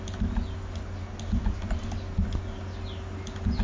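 Computer keyboard and mouse clicks, scattered and irregular, at a low level over a faint steady hum.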